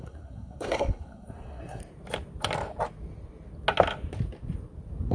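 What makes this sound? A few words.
handling noise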